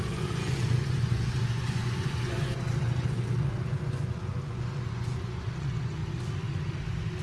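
Ducati Multistrada V4's V4 engine running steadily at low revs while the motorcycle is ridden slowly across grass.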